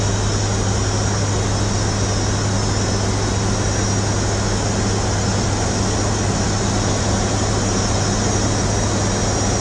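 Steady drone of a WC-130J Hercules's four turboprop engines and propellers heard inside the flight deck, with a strong low hum under the rush of noise and a thin high whine above it.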